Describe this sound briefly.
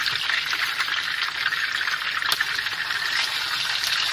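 Marinated queenfish (daing) frying in hot oil in a pan.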